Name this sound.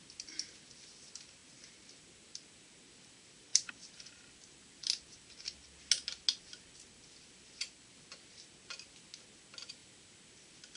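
snap ring pliers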